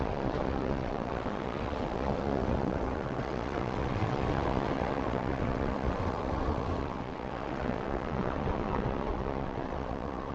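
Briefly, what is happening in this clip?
Ocean surf.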